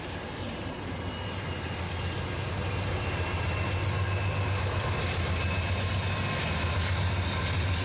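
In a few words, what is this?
diesel locomotive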